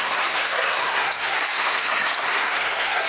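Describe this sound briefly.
Concert hall audience applauding steadily.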